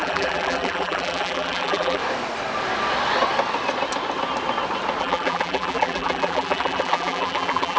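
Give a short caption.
Crawler bulldozer on the move: its diesel engine runs under a fast, steady clatter of steel track links.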